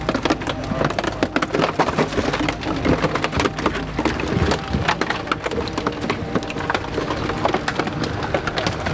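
Continuous crackling and snapping, many sharp cracks a second, as the sunken car is dragged out against a stump that rips it in half.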